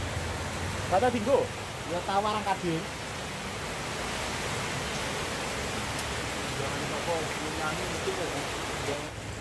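Steady rushing noise with indistinct voices in the background, rising twice briefly, about one and a half seconds in and again near the end.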